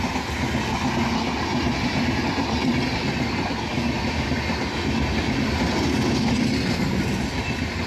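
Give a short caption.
Express passenger train hauled by a WAP-4 electric locomotive, approaching and running past at speed.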